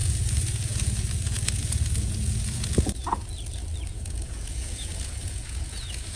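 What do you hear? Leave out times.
Pork ribs sizzling as they cook.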